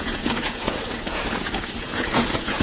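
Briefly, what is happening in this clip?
Mountain bike riding fast down a rough trail: tyres rolling over stony ground, with the bike's chain and frame clattering in quick irregular knocks, over a low rumble of wind on the chest-mounted camera's microphone.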